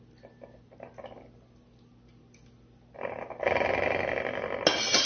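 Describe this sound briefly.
Metal ladle knocking and clinking against a pot several times in quick succession.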